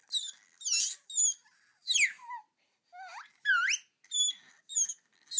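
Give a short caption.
Young baby babbling and squealing in reply, a string of about a dozen short, high-pitched calls, each sliding up or down in pitch, with brief pauses between them.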